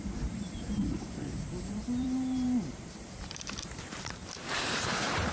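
Spotted hyena giving one low moaning call that rises, holds and drops away over about a second. It is followed by a few sharp clicks and a short rush of noise near the end.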